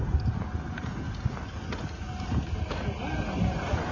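Low, uneven outdoor rumble with a few faint clicks.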